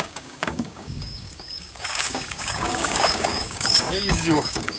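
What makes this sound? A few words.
bird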